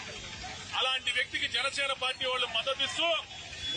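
A man speaking Telugu into reporters' microphones, with a steady haze of outdoor background noise.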